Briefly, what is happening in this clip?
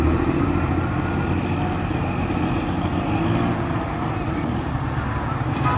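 A motor running with a steady low rumble.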